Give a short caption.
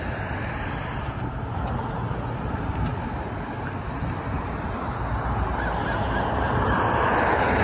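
Road traffic on a multi-lane street.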